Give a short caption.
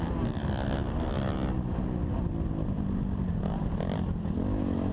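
Motocross dirt bike engine under race riding, revving up and falling off again and again through corners and straights, heard from the rider's helmet camera with a constant low rumble beneath.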